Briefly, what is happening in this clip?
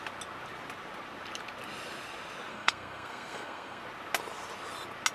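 A few scattered sharp clicks and ticks over a steady quiet rushing noise, from eating with chopsticks out of a stainless steel bowl beside a burning wood stove.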